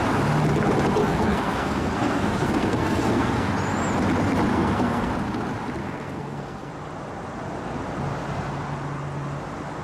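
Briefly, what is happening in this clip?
Vehicle noise.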